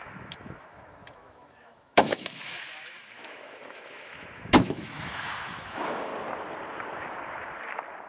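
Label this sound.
rifle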